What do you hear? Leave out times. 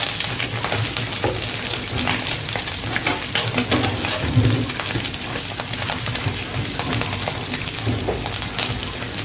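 Chapila fish frying in hot oil in a kadai: steady sizzling and crackling spatter, with a flat metal spatula scraping and turning the fish in the pan.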